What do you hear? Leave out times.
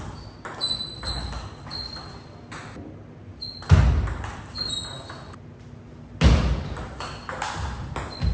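Table tennis rally: the celluloid-style plastic ball clicking quickly off paddles and the table, with short high squeaks of shoes on the wooden floor.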